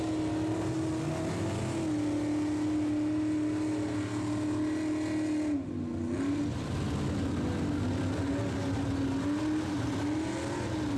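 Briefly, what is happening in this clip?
Mega truck engine with open exhaust headers running at high revs under load in deep mud, the pitch wavering up and down as the throttle is worked.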